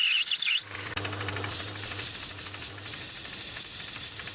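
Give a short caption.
Metal lathe running while drilling and turning a brass bush, with a steady motor hum under a high cutting hiss and squeal.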